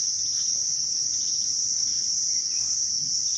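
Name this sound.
insects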